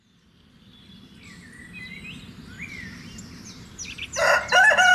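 Small birds chirping faintly, then a rooster crows loudly about four seconds in, one long call that runs on past the end, over a low background rumble.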